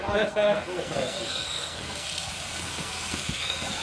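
Electric carving knife running steadily while filleting fish, its motor giving a faint high whine.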